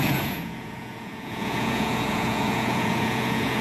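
Grapple truck's engine running steadily while its hydraulic crane works, a constant drone that dips briefly about a second in.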